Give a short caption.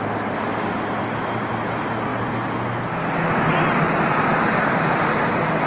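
Steady outdoor background noise, a wash like distant city traffic.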